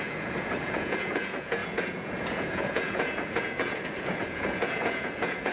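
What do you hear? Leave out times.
Covered goods wagons of a long freight train rolling past close by, their steel wheels clattering over the rail joints in a steady rumble. A thin, steady high ringing runs through it.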